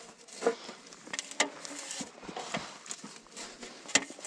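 Scattered, irregular clicks, taps and rustling, with a sharp knock near the end: hands at work with tobacco seedlings and their plastic trays.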